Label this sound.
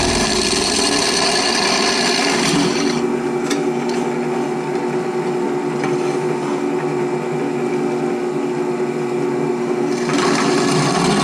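drill press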